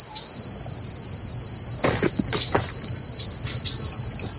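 Steady, high-pitched chorus of insects, with a few faint clicks about two seconds in.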